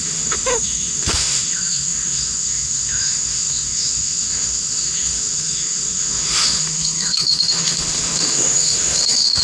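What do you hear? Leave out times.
A steady, high-pitched chorus of insects. A few short handling clicks and rustles sound over it.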